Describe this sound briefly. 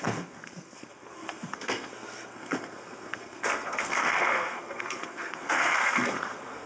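Scattered sharp knocks and thuds of hands and objects on a hardwood floor, about eight in all.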